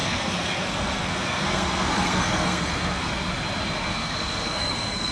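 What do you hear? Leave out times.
Class 231 Stadler FLIRT diesel multiple unit running along the platform.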